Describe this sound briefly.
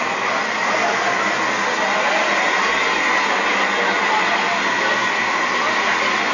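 Steady background noise.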